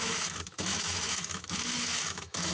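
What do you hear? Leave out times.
Portable bottle mini blender running while blending a dragon fruit shake.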